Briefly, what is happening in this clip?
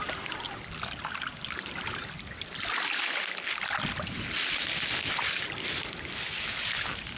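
Wind buffeting the microphone, with water splashing and lapping close by.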